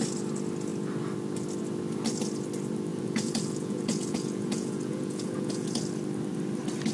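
Aquarium filter and aeration running: a steady hum with water bubbling and trickling, and a few sharp ticks scattered through it.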